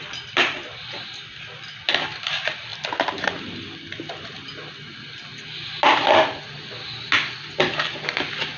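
A cooking utensil knocking and scraping against a nonstick frying pan as pieces of liver are moved about in the oil: a scattering of separate clacks, the loudest a close pair about two-thirds of the way through.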